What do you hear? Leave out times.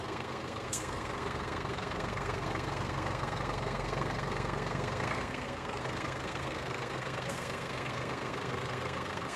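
Diesel truck engines in three shots. First a Scania T-series (Torpedo) V8 idling steadily.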